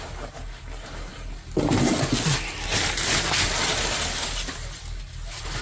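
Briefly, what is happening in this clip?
Nylon backpack rain cover rustling and crinkling as it is handled, with a few sharp clicks.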